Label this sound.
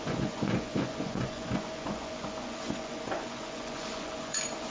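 alcohol burner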